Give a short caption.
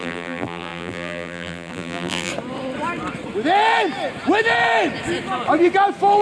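People shouting during a rugby run and tackle.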